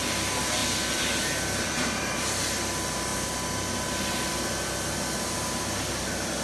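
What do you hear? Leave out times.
Dugard Eco 2000 vertical machining centre running.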